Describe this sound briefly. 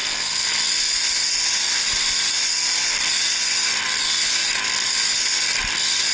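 String trimmer running while cutting grass along a lawn edge, its motor pitch wavering up and down as the line meets the grass.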